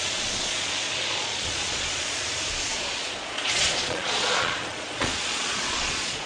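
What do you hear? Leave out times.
Canister vacuum cleaner running steadily with a low motor hum as its nozzle is pushed over a hardwood floor.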